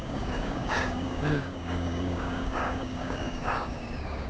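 Triumph Tiger 800's three-cylinder engine running steadily on the throttle during a steep gravel-trail climb. A deep rumble sits under it, and a few short surges of rough noise come through in the middle.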